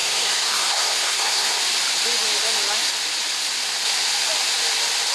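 A steady, loud hiss like rushing water, with faint voices underneath.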